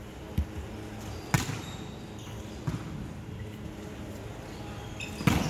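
Volleyball being struck by hand in a rally, the hits echoing in a large sports hall: a sharp smack about a second in, softer knocks a second before and after it, and a louder burst of hits near the end as a player jumps at the net.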